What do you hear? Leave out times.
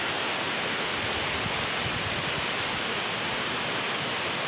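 Rushing water of a rocky stream below a waterfall: a loud, steady hiss.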